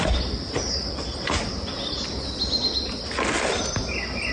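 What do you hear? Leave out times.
Soil being sifted through a wooden-framed hand sieve: a rapid, even rasping as the frame is shaken back and forth and the earth scrapes over the mesh.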